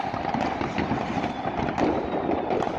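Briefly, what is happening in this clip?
Fireworks and firecrackers going off across a city at once: a continuous rattle of bangs and crackles with no pause. Thin whistles that fall in pitch rise above it now and then.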